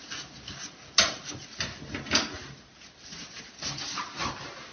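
Handling noise from cleaning a plastic CRT monitor casing with a tissue: a few sharp clicks and knocks, the loudest about a second in, with soft rustling between.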